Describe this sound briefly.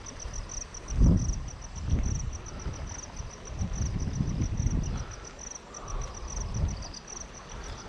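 Insects chirping in a fast, steady pulsed trill.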